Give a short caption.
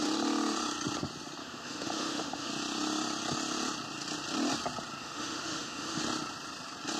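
A small vehicle engine running, its speed rising and falling, with rattling and crackling clicks throughout.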